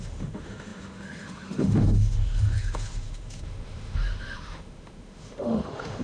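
Rod and reel being worked against a hooked catfish from a pontoon boat, with handling clicks and knocks and a brief low rumble about one and a half seconds in.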